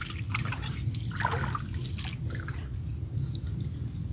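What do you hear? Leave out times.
Shallow muddy ditch water sloshing and splashing irregularly as a bamboo-framed push net is pushed and scooped through it, with drips and trickles of water in between.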